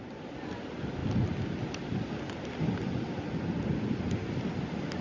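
Wind buffeting the microphone in gusts, with ocean surf washing behind.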